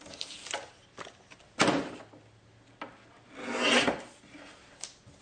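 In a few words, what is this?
paper cutter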